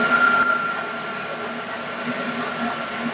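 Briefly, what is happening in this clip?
Mini lathe running with a steady whine from its motor and gears while the cutting tool takes a skim cut along the outside of a spinning brass cutlass bearing shell.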